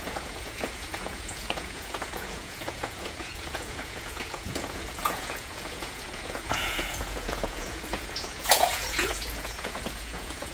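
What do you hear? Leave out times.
Water pattering and trickling steadily.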